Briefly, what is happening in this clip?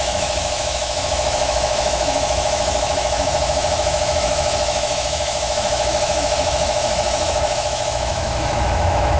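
Gravity-feed compressed-air spray gun hissing steadily as paint is sprayed onto a car, over a steady humming tone.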